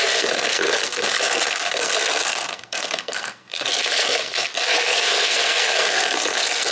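Loose 9mm brass cartridges rattling and clinking against each other as a hand churns and spreads them in a polymer MTM ammo can. There is a brief break about two and a half seconds in before the rattling resumes.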